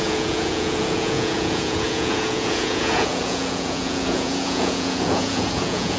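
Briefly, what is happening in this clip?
High-pressure car-wash wand spraying water onto a car's body: a steady hiss of the jet, with a steady hum underneath.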